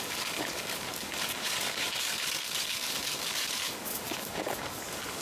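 A garden sprayer's wand spraying liquid into a tree's leaves, a steady hiss that stops about three and a half seconds in.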